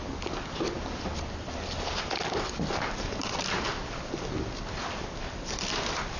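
Thin Bible pages rustling as they are leafed through: a few soft papery swishes, the loudest about two seconds in and several more near the end.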